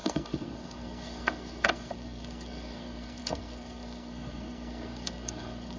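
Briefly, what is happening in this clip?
Hands pulling wet hair algae and plant clumps out of an aquarium paludarium.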